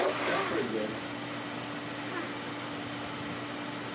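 A cast net landing on the water in one short splash, right at the start.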